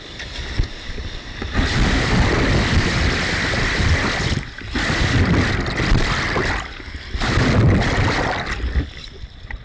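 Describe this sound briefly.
Whitewater rushing past a kayak, heard as a steady hiss on the boat-mounted camera's microphone.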